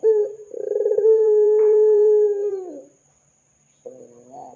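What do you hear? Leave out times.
Ringneck dove (Barbary dove, 'puter') cooing.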